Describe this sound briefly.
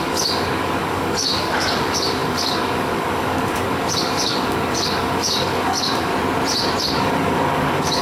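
House sparrow chirping.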